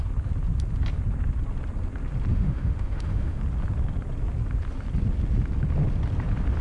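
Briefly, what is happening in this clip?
Wind buffeting the microphone during a fast mountain-bike descent, a heavy low rumble, mixed with tyre noise and scattered sharp clicks and rattles from the bike on rough dirt trail.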